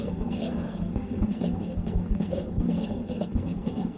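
Stylus writing on a tablet touchscreen: a run of faint, irregular quick taps and short scratches as letters are drawn.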